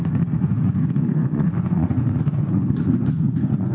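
Falcon 9 first stage's single Merlin 1D centre engine firing on its landing burn in the last seconds before touchdown: a steady low rumble with faint crackles in the second half.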